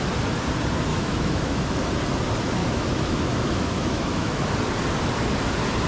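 Steady rush of whitewater from the river's rapids and drop, running high, with no breaks or separate knocks.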